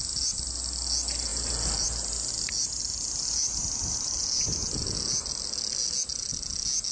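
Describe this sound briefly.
Large brown cicada (aburazemi) singing close by.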